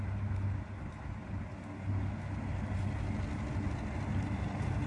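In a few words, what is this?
diesel locomotive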